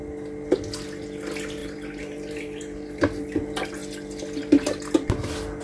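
Water being poured into a blender jar of soaked coconut, with a few light knocks of the jar and utensils, over a steady low hum.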